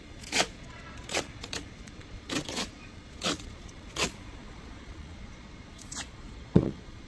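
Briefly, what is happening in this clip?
Duct tape being pulled off the roll in a series of short rips.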